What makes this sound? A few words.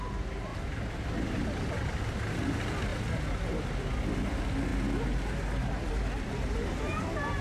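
siren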